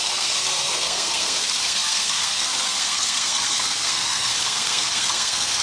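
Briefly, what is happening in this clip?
Steady roar of an outdoor gas burner running at full flame under a wok, with food frying in the wok giving a continuous loud sizzle as it is stirred.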